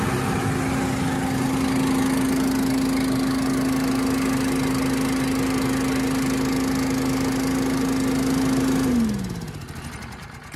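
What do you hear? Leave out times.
Predator 212 single-cylinder engine driving a Cyclone Rake leaf vacuum's blower, running steadily at speed through its relocated muffler.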